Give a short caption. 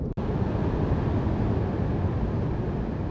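Spinning reel clicking in several short, rapid runs as its drag is being set, over a steady wash of wind and sea.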